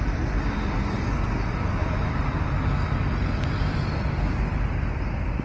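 Wind buffeting the microphone outdoors, a steady low rumble, with one faint click about three and a half seconds in.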